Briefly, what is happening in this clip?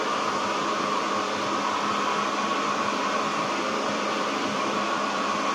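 Hand-held electric hair dryer running steadily, blowing warm air over a wet dog's coat: an even rush of air over a motor hum.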